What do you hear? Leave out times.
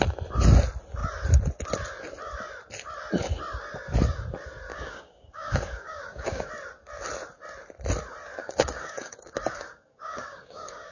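Footsteps crunching over loose shale and dry fallen branches, with irregular louder cracks and knocks, while birds call over and over in the background.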